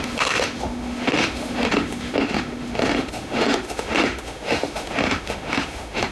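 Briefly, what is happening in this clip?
Ice being bitten and chewed close to the microphone: a rapid, irregular run of brittle crunches and cracks.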